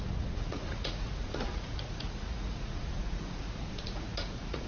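Scattered, irregular clicks of a computer mouse and keyboard as 3D modelling software is operated, a dozen or so light clicks over a faint steady low hum.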